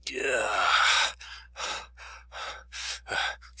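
A man gasping: one long, loud drawn breath a quarter second in, then quick ragged breaths about three a second.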